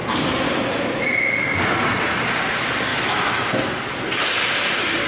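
Ice hockey play: sharp knocks and thuds of puck and sticks against the boards and ice, about five in a few seconds, the loudest about three and a half seconds in.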